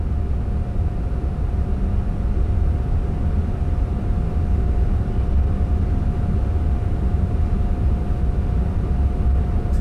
Saint-Maurice de Beynost, Express Regional Train.
Le TER Lyon-Ambérieu vers Saint-Maurice de Beynost.
Miribel, France, 11 November 2010, ~11:00